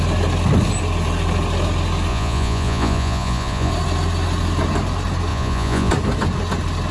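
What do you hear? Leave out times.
Iveco Acco side-loader garbage truck's diesel engine idling steadily while its automated side arm grabs and lifts a bin, with a few sharp clunks scattered through.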